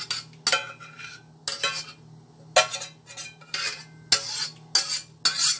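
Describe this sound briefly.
A spoon stirring and scraping a macaroni salad in a bowl, with utensil clinking on the dish.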